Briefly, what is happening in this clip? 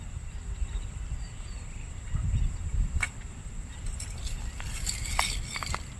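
Outdoor ambience.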